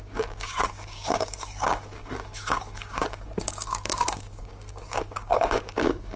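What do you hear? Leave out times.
Crushed ice being bitten and chewed.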